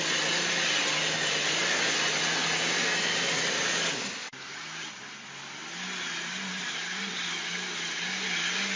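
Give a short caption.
Nissan Patrol 4x4's engine working hard under load as it crawls up loose rock, the revs rising and falling over and over with the throttle.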